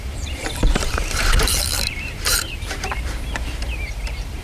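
A few sharp knocks: one about a second in and a louder one just after, then a weaker one, over faint outdoor ambience with high chirps.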